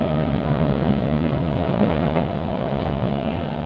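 Singapore MRT train in motion, heard from inside the carriage: a steady running noise of the wheels on the track.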